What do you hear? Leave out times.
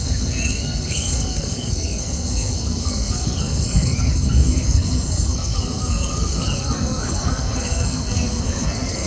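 Evening chorus of crickets and other insects: a steady, high, continuous trilling. Scattered short bird chirps sound over it, with a low rumble underneath.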